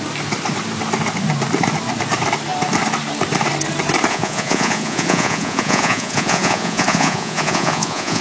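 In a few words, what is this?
horse hooves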